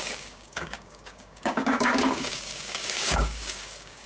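Paper wrapping rustling and crinkling as it is peeled back from a raw pork neck, with a dull thump about three seconds in as the meat is set down on the wooden cutting board.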